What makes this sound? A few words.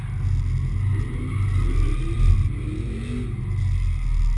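car engine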